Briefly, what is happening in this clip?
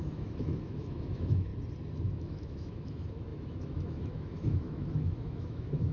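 Steady low road and engine rumble inside a car's cabin while driving on a freeway, with a few louder bumps from the road surface.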